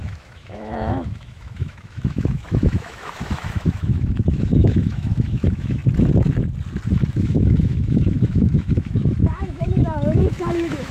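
Wind buffeting the microphone in irregular gusts while riding a bicycle.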